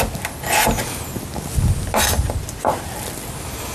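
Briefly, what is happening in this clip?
Knife slicing a cucumber and scraping the slices on a wooden cutting board: irregular sharp knocks of the blade on the board.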